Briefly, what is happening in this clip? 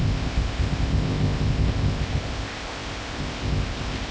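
Wind buffeting the camera microphone in irregular gusts of low rumble.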